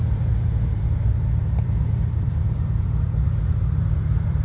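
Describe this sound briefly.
Steady low engine drone of a cargo ship under way, a deep hum that grows slowly louder as the ship comes nearer.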